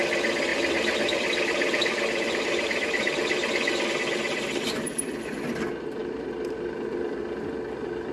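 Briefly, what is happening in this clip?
Three-phase Metal Master M32D floor drill press drilling a 10 mm metal plate with a 16 mm twist drill: a steady motor and spindle hum with the noise of the bit cutting.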